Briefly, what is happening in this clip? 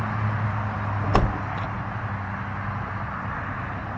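Lifted pickup truck's engine running with a steady low hum as the truck moves off along the sidewalk, over a haze of highway traffic noise.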